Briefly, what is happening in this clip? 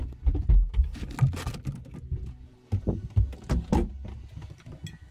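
Irregular knocks, clicks and thumps of hands working the metal porthole latches and of moving about inside a sailboat's cabin.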